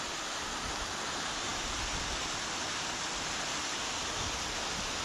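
Steady, even rush of water from a rain-swollen waterfall and stream running down a hillside.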